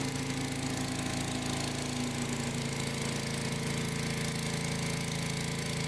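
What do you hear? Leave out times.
Gas-engine pressure washer running steadily under load, with the hiss of water jetting from a rotary surface cleaner as it is pushed across concrete.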